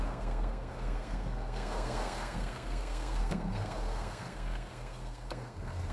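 Seawater splashing and slapping against a boat's hull as a great white shark thrashes at the surface, over a steady low rumble. The splashing swells about a third of the way in, and there is one sharp knock a little past halfway.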